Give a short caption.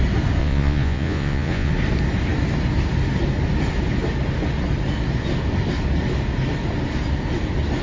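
A freight train of brand-new BOXNHL open wagons rolling past: a steady rumble of steel wheels on the rails with clickety-clack over the rail joints.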